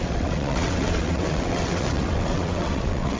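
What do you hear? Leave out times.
New York City subway F train running past the platform: a steady loud noise of steel wheels on the rails.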